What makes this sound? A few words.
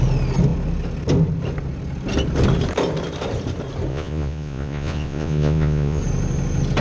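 garbage truck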